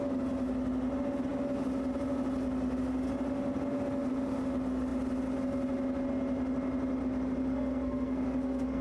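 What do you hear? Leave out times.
Bobcat E55 mini excavator running steadily with its hydraulic Blue Diamond rotary brush cutter spinning, lowered into a brush pile from above: an even, steady hum that holds the same pitch throughout.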